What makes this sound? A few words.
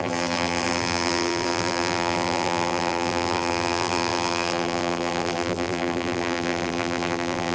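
table saw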